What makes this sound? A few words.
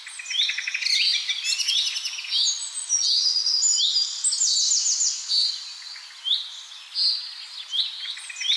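birdsong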